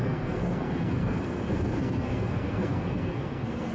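Passenger train running with a steady rumble.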